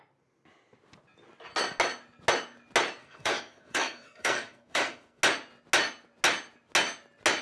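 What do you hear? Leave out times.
Blacksmith's hammer forging the red-hot end of a steel bar into a ball finial.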